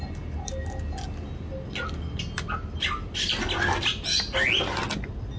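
A small knife and fingers working a sprouting coconut's leaf sheath and fibrous husk: scattered clicks and scrapes, then a louder burst of rustling, scraping and tearing about three and a half seconds in that ends in a short rising squeak.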